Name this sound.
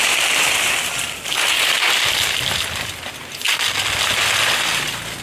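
corn leaves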